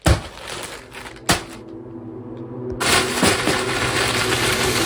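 Plastic mailer bags of clothing dropped onto carpet: two sharp thuds, the first the loudest, then the plastic crinkling steadily from about three seconds in.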